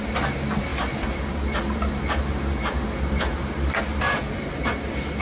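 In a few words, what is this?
chopsticks on metal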